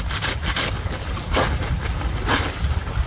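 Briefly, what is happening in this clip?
Clothes being washed by hand in a basin of soapy water: wet fabric squelching and sloshing in irregular strokes as it is rubbed and squeezed.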